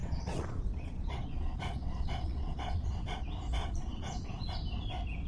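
A dog lapping water, a steady run of wet laps about four a second over a low rumble. Near the end a high wavering tone comes in.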